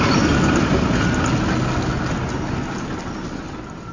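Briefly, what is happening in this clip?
A heap of coins sliding and jingling as a digger bucket scoops through them, over a steady low machine hum.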